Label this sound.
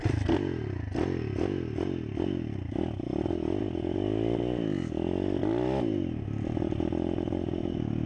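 motorcycle engine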